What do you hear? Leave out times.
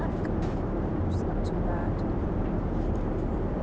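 Steady cabin noise of a Boeing 787 Dreamliner in cruise: a constant low rush of engine and airflow.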